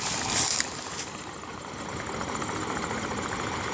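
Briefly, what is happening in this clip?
Engine of a tractor-driven combine harvester converted to self-propelled, running steadily.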